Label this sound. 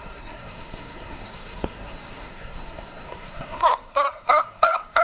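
turkey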